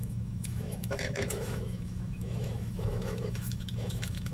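Paper backing being peeled and handled off a small piece of adhesive grip tape, faint rustling with a short sharp crackle about a second in and a smaller click near three seconds. A low steady hum runs underneath.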